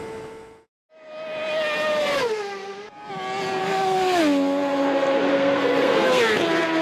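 Kawasaki superbike's inline-four engine at high revs, held steady, until the sound cuts out briefly about a second in. It comes back as a racing motorcycle engine whose pitch steps down three times, dropping between steady stretches.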